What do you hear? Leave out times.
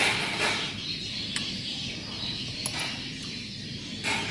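Metal spoon scooping in a ceramic bowl of soup.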